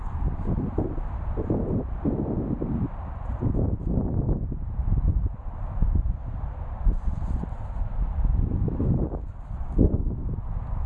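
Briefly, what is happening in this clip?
Wind buffeting a handheld phone's microphone, with irregular thumps and rustles of walking on grass.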